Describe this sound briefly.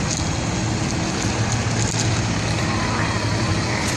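Parking-lot traffic: vehicle engines running and cars moving nearby, a steady low hum with a few faint clicks.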